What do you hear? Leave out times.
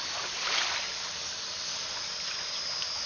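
A homemade radio-controlled boat's motor running on the water.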